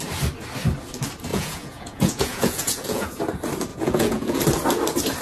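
Knocks, bumps and rustling as a large gift-wrapped box is picked up and lifted.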